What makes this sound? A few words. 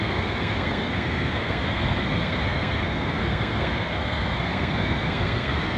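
creek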